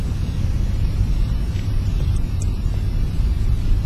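Steady low rumble with no speech, with a couple of faint ticks about halfway through.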